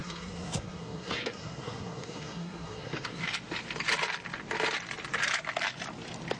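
Inside a moving truck's cab: a steady low engine hum under scattered clinks, rattles and short scraping bursts, busiest just past the middle.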